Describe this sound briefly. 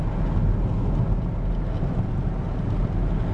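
Steady road and engine rumble heard inside a moving car's cabin.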